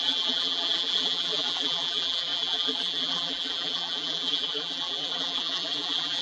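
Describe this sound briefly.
Loaded Norfolk Southern coal hopper cars of a freight train rolling past: a steady grinding of steel wheels on rail, with a high ring over it, picked up by a trackside webcam microphone.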